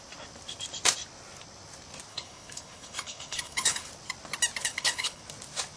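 Australian Terrier puppies moving about and playing: a scatter of small, sharp clicks and ticks, busiest about three and a half to five seconds in.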